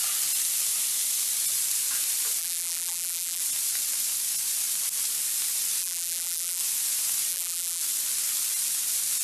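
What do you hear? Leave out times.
Steady sizzling hiss of food frying in hot fat, unbroken and even throughout.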